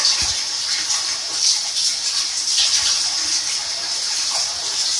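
Soft scuffling of twenty-day-old puppies' paws on a rug, with faint scattered clicks, over a steady high hiss.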